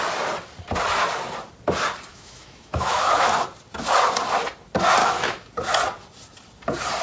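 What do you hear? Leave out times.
Flat steel trowel scraping across a fabric sheet waterproofing membrane bedded in modified thin-set.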